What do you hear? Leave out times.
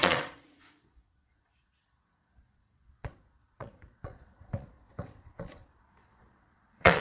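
Irregular knocks, clicks and rattles as a dishwasher's wire rack and plastic dishes are handled.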